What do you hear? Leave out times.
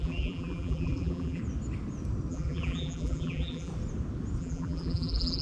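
Several small birds calling.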